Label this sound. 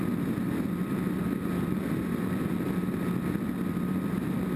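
model airplane motor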